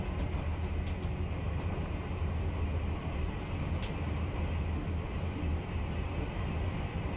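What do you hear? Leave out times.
VIRM double-deck electric train running, heard from inside the driver's cab: a steady low rumble with scattered sharp clicks.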